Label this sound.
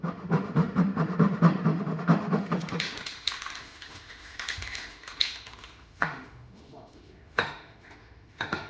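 spray paint can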